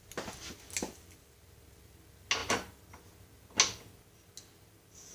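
Hand grease gun being pumped into a newly installed grease fitting on a shift lever shaft: a few sharp clicks and clacks, the loudest about three and a half seconds in.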